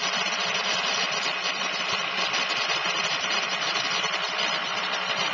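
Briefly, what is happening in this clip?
2007 Ford LCF cab-over truck running with its hydraulic system driving the 21-foot Jerr-Dan rollback bed, which tilts and slides back; a steady machine whine with no breaks.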